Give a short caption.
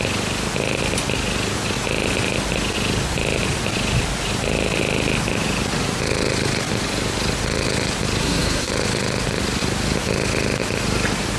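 Domestic cat purring steadily.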